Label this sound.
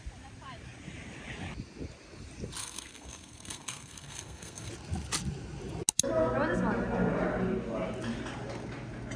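voices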